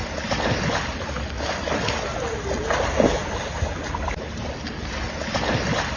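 Pool water splashing and sloshing as a swimmer strokes along the surface, over a steady hiss.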